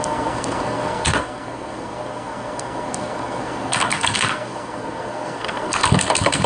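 Computer keyboard being typed on: a brief keystroke about a second in, a short run of keys around four seconds, then a faster run of typing near the end.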